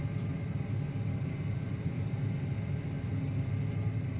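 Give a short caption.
Claas Axion 850 tractor's six-cylinder diesel engine running steadily under load while it pulls a Kuhn Varimaster reversible plough through the soil.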